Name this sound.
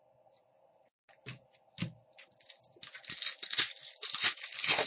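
card pack wrapper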